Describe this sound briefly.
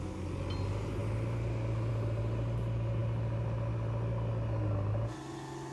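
Heavy diesel engines of earthmoving vehicles running.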